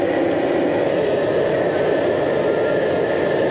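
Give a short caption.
Steady rushing noise of a forced-air burner firing inside a pellet-mill die ring, heating the die.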